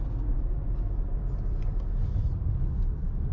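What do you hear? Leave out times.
Steady low rumble of a car on the move: road and engine noise.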